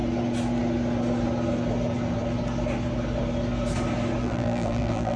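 A steady low hum with a constant pitched tone, with a couple of faint handling clicks.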